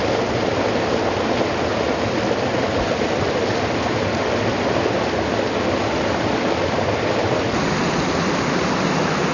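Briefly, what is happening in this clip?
River water rushing steadily over a small rocky cascade, a continuous white-water rush.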